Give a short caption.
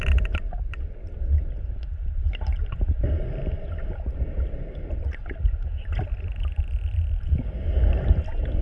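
Dolphins underwater, a scatter of clicks and a few gliding whistles, over a steady low rumble of water moving past the camera.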